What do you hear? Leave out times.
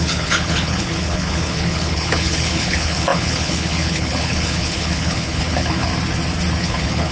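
Restaurant kitchen sounds.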